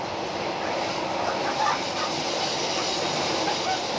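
Delhi Metro train running along the track, heard from inside the carriage: steady noise of the wheels on the rails and the car in motion, with a faint steady hum.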